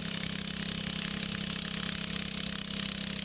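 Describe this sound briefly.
International Cub Cadet 10 hp garden tractor engine running steadily under load as it pulls a tractor-pull sled.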